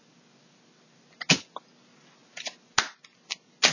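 Tarot cards being shuffled and handled: after a quiet moment, about six short, sharp snaps and taps of the cards, starting about one and a half seconds in.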